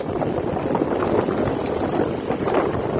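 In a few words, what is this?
wind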